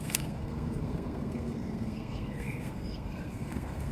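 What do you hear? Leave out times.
A hamster gnawing and crunching food, heard as irregular crisp cracks and clicks, with light rustling in wood-shaving bedding.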